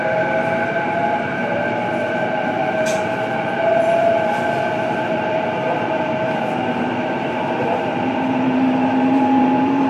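E233 series electric train heard from inside a motor car, running with steady rail noise while the inverter and traction motors whine in tones that slowly rise as it picks up speed. A single sharp click comes about three seconds in.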